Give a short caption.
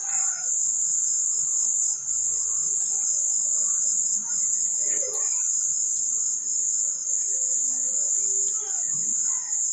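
Steady high-pitched chirring of crickets, with scattered faint clicks and shuffling sounds under it.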